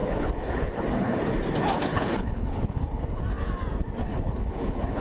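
Roller coaster train running on its track, with heavy wind rumble on the ride-mounted camera's microphone; a steady loud rush with a brief brighter surge about two seconds in.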